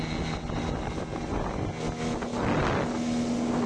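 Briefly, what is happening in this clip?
Outboard motor driving a small aluminium boat at speed, running with a steady tone, with wind buffeting the microphone and several brief rushing swells of wind and water.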